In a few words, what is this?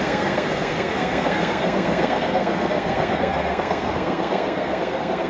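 freight train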